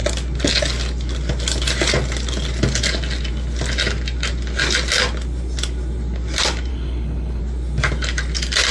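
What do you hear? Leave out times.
Paintbrush dabbing and scraping on a small canvas propped on an easel: scattered soft taps and scratches, with a few louder clicks, over a steady low hum.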